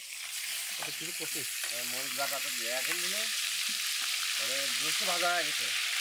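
Food poured into hot oil in an iron karahi, sizzling hard as soon as it hits the oil and building up over the first second, then frying steadily while a spoon stirs it.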